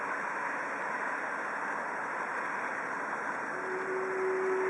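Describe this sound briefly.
Rail-yard and traffic noise.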